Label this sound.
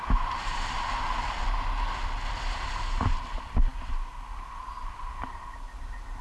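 wind noise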